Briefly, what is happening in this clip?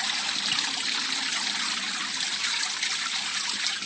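Water falling and splashing steadily into a garden pond.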